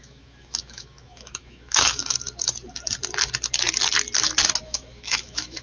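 Crinkling and crackling of an Optic basketball card pack's wrapper being torn open and pulled apart, then the cards slid out and handled. It is a dense run of sharp clicks that starts about one and a half seconds in with one loud snap and stops near the end.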